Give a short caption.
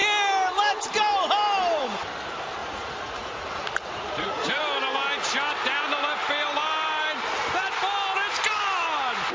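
Baseball broadcast audio: an announcer's voice over ballpark crowd noise, in several short clips cut abruptly one after another.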